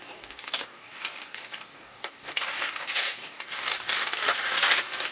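Clear plastic zip-lock bags crinkling as they are handled: a few scattered rustles at first, then steady, busier crinkling from about two and a half seconds in.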